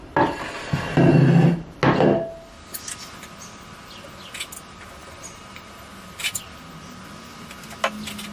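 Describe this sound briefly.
Salad leaves rustling under the hands.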